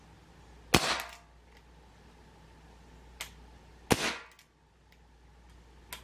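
Two sharp pops from a Gamo PR-776 .177 CO2 pellet revolver firing, about three seconds apart, each with a short tail. A faint click comes shortly before each shot.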